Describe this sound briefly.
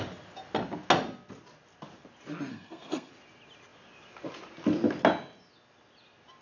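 Steel mounting plates from an air spring kit being handled and set down against each other and the cardboard box.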